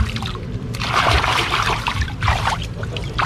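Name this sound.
water splashing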